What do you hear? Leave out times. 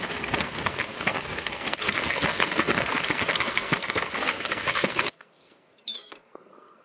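Gravel bike rattling and clattering at speed over a rough dirt trail.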